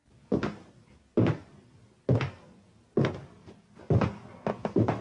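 A series of dull knocks, the first four about a second apart, then several quicker ones near the end, some of them doubled.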